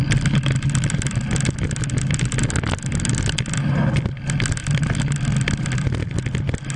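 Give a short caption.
Mountain bike riding fast down a dirt forest singletrack, heard from a camera mounted on the bike: a steady, loud rumble of tyres and wind on the microphone, with frequent short clatters as the bike hits bumps.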